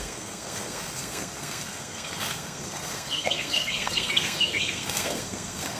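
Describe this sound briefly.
Steady chorus of crickets and other insects in a summer field.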